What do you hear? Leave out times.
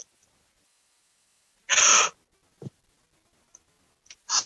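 A person breathing audibly: a short sharp in-breath, a breathy out-breath.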